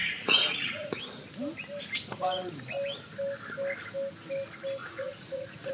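Insects (crickets or cicadas) droning steadily at a high pitch, with birds chirping and calling. From about two and a half seconds in, a bird repeats a short low note about three times a second for some three seconds.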